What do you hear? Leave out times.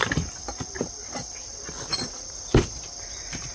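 Axe splitting firewood logs on a chopping block.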